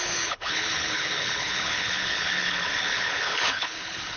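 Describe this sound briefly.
Cordless drill motor running at speed.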